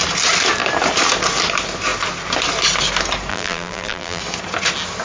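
Plastic vacuum-seal bag crinkling and rustling as marinated pork steaks are pulled out of it, with many small sharp clicks and crackles that thin out and grow quieter in the last couple of seconds.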